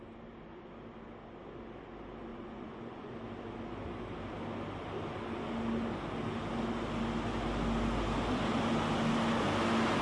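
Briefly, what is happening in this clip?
Class 43 HST diesel power car arriving at a station platform.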